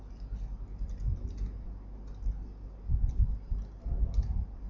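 Typing on a computer keyboard: irregular, scattered keystrokes, with a few soft low thumps about three seconds in.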